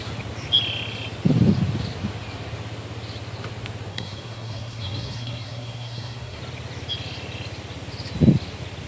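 Birds chirping now and then over a steady low hum, with two brief low thumps, one about one and a half seconds in and a louder one near the end.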